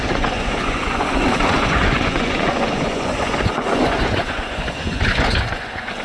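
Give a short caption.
Mountain bike riding fast down a dry dirt trail: wind rushing over the camera microphone, tyres crunching on dirt and the bike rattling over small rocks.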